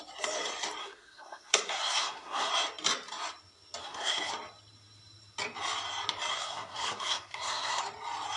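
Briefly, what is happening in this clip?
Metal spoon stirring heating milk in a metal saucepan, scraping the bottom and sides in quick repeated strokes.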